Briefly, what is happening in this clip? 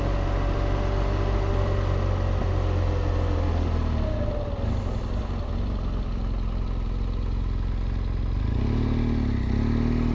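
Motorcycle engine running steadily under way, its pitch falling and rising several times as the speed changes.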